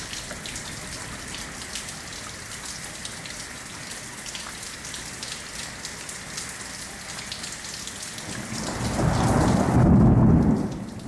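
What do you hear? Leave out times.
Steady rain falling, with the patter of drops.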